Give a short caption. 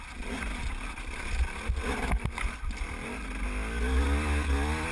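Enduro dirt bike's engine running and revving as it rides a rough, rocky trail, with heavy wind rumble on the microphone.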